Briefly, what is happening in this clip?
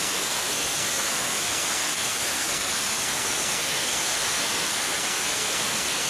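Steady roar of airflow rushing over a camera mounted on an aircraft's wing in flight: a loud, even hiss that does not change.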